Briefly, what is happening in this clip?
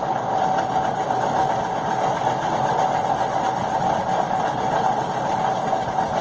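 Steady mechanical hum, like a running motor, with one constant mid-pitched tone that does not change.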